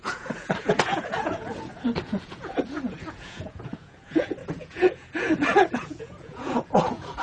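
People laughing and chuckling in short, irregular bursts, breaking up a take of the scene.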